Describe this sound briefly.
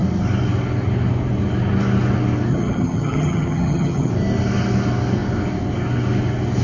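Sigma elevator car travelling, heard from inside the cabin as a steady low hum and rumble.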